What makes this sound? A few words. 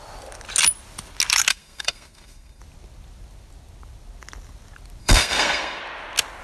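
rifle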